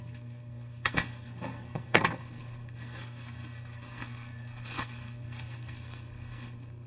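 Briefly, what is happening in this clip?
Black plastic bubble wrap crinkling and rustling as a camera is unwrapped by hand.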